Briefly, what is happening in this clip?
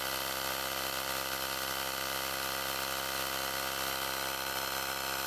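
A car engine idles with a low steady hum.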